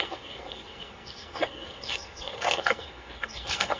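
Mostly near silence, with faint scraping and scratching of fingers digging in wet soil and gravel, a few short scratches, more of them near the end.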